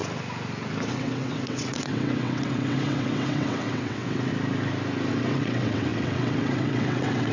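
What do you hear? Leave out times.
Massimo MSU-400 UTV's 400cc engine running as the vehicle drives over a muddy dirt track.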